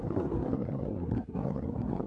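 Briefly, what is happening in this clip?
Strong wind buffeting the microphone.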